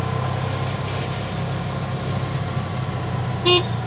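Tuk-tuk (auto-rickshaw) engine running steadily, heard from inside the cab, with one short horn toot about three and a half seconds in.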